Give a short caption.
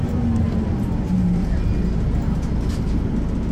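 Mercedes-Benz Citaro articulated city bus on the move, heard from inside: a steady engine and road rumble with an engine note that rises and falls.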